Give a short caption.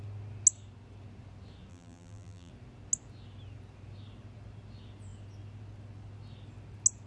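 Small songbirds calling.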